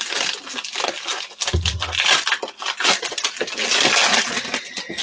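Plastic wrapper of a 2021 Donruss baseball fat pack crinkling and tearing as it is opened by hand, with a low bump about two seconds in.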